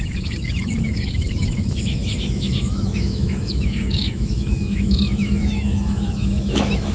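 Small birds chirping and trilling around a pond, over a steady low hum, with one sharp click about six and a half seconds in.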